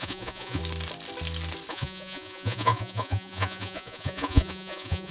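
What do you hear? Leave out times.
Garlic and ginger sizzling in hot oil in a stainless steel pan, being sautéed and stirred with a wooden spoon that clicks against the metal now and then.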